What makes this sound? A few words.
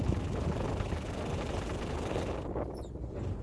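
boat engine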